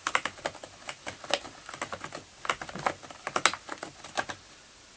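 Cat's claws raking a corrugated cardboard scratcher in irregular bursts of quick scratchy clicks, which stop about four and a half seconds in.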